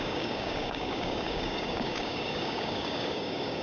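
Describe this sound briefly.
Water boiling in a pot with cabbage leaves blanching, a steady bubbling hiss. A few sharp clicks of the wooden spoon against the pot come through.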